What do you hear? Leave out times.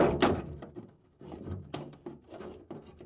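Scissors snipping through a thin, clear polycarbonate RC body shell, with the stiff plastic crackling and flexing as it is cut and handled.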